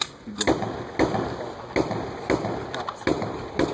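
A string of about six handgun shots fired in steady succession, one roughly every half to three-quarters of a second, each with a short echo off the range berm.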